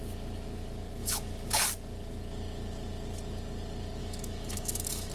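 Masking tape pulled off the roll in short noisy pulls, once or twice about one and a half seconds in and in a quick run near the end, over a steady low machine hum.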